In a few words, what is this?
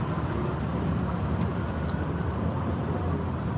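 horn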